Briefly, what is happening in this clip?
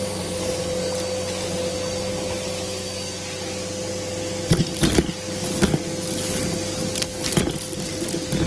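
Aeroswift vacuum cleaner running with a steady motor whine while it sucks up crunchy debris.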